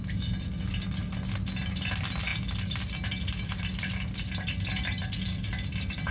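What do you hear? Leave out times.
Hot oil sizzling and crackling in a frying pan while a utensil scrapes and stirs wet shredded potato mixture in a bowl.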